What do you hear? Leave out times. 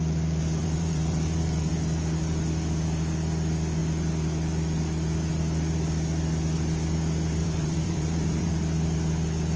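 Electric carpet cleaning machine with a motor-driven brush, running steadily as it is pushed across carpet: a loud, unchanging motor hum with a rushing noise over it.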